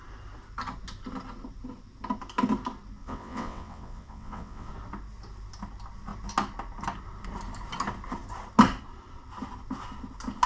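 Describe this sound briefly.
Small irregular plastic clicks and taps as new control knobs are fitted onto a Vaillant ecotec boiler's control panel and the plastic fascia is handled, with a few louder knocks.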